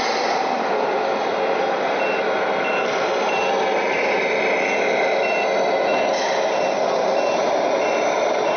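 Reversing beeper of a radio-controlled model truck's sound unit: a short high beep repeating a little under twice a second, starting about two seconds in, over a steady background din. There are brief hisses at the start and about six and a half seconds in.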